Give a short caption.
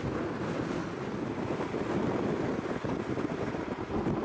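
Wind rush and road noise of a car driving at speed, with heavy wind buffeting on the microphone.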